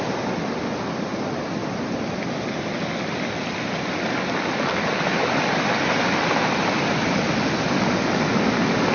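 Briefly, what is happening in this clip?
Pacific Ocean surf breaking and washing up the beach in a steady rush of foam and water.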